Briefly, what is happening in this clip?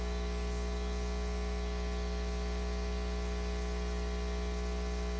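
Steady electrical hum with a buzzy stack of higher tones over a hiss, never changing in pitch or level.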